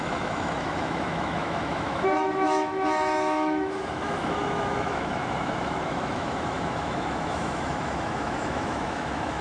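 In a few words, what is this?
air horn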